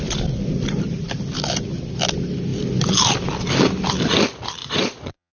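Crunching and chewing of crispy deep-fried street food, with scattered crackly bites and one louder crunch about three seconds in. The sound cuts off abruptly to dead silence about five seconds in.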